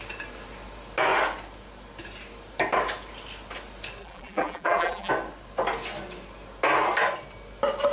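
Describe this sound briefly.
Chopped tomatoes sizzling in a frying pan while a wooden spatula stirs and scrapes them.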